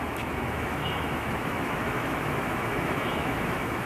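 Steady background noise: an even rumble and hiss with no distinct events.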